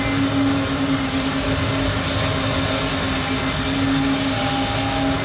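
Steady low hum of a running motor or fan, holding one even tone, with a few faint light ticks.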